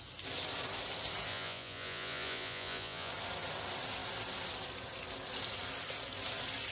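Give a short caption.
Water spraying steadily from a pull-out faucet sprayer head onto a wet monkey and into the sink basin.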